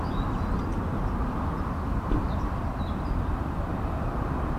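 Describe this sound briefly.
Steady outdoor background rumble and hiss, with a few faint high chirps and a couple of soft knocks.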